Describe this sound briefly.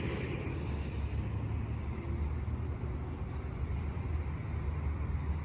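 Steady low rumble of road traffic.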